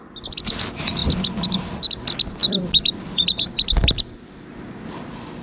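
Young Serama bantam chick peeping: a quick, uneven run of short, high peeps for about four seconds. A bump against the camera comes near the end of the peeping.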